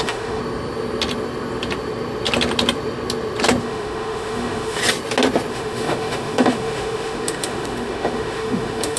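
Computer keyboard keys pressed in irregular single clicks and short runs, as a login password is typed; the loudest keystroke comes near five and a half seconds in, with a few scattered clicks after it. A faint steady hum runs underneath.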